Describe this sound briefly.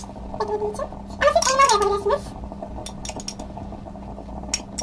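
A metal spoon tapping and clinking against a ceramic bowl and a glass dish while chopped fruit is spooned into the bowl: a scattered series of light, sharp clicks.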